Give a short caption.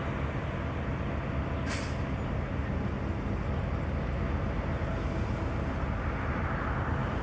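Diesel-electric locomotives idling, a steady low rumble with an even hum.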